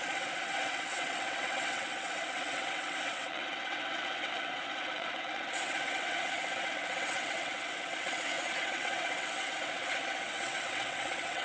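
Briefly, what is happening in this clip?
Power sander running steadily against the steel side of a dump truck's body, a continuous machine hum with a rubbing edge, as the old paint is sanded down.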